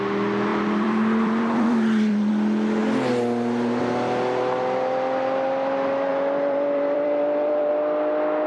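Two sports cars passing close at speed, a Lamborghini Gallardo's V10 and then a Ferrari Testarossa's flat-12. Each engine note drops in pitch as it goes past, about two and three seconds in, then the cars accelerate away with a steady, slowly rising note.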